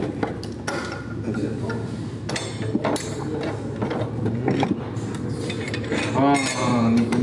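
Metal clinks and rattles from a hand tool working on the front steering linkage of a riding lawn mower, being worked on because the mower won't steer.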